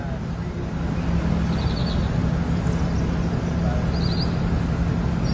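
Steady low mechanical rumble with a constant hum, swelling slightly about a second in, like a running engine or motor. Faint high chirping comes through twice.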